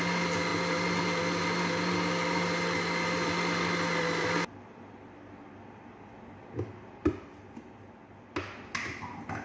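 Electric blender motor running steadily, then cutting off suddenly about four seconds in. A few knocks and clunks follow as the blender jar is handled.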